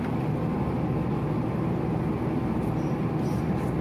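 Steady low room hum, with a few faint rustles and crinkles of a paper pamphlet being opened and folded by hand.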